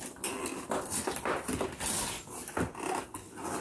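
Metal crossbar pole knocking and clicking against the pirate ship prop's metal frame as it is fitted into place: a series of sharp, irregular knocks.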